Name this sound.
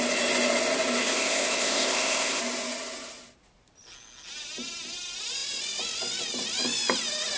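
bandsaw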